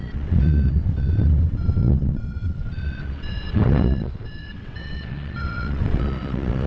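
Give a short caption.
Paragliding variometer giving its climb tone.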